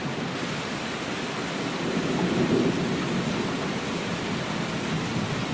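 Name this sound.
thunderstorm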